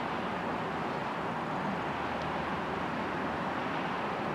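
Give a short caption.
Steady outdoor background noise: an even, constant rush with no distinct sounds standing out.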